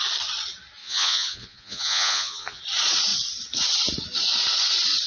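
Stiff twig broom sweeping bare, dusty dirt ground: a scratchy swish on each stroke, repeated about once a second.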